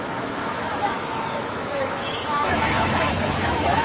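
Street crowd noise from a large marching procession: a steady haze of many distant voices mixed with road traffic. It gets louder about two-thirds of the way through, with voices close by.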